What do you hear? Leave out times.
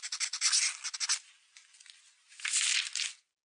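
Audience applause.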